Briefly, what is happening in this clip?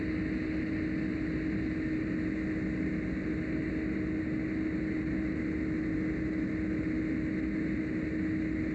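Fire engine running its pump steadily: a constant engine hum over an even rushing hiss while the hose lines flow.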